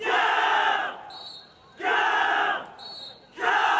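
A squad of commandos shouting a battle cry in unison with each strike of a punching drill: three loud group shouts, each under a second long, about 1.7 seconds apart. A short high tone sounds once between the first two shouts.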